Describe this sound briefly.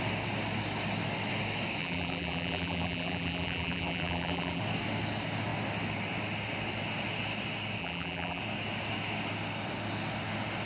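Jet airliner engines running steadily at taxi idle.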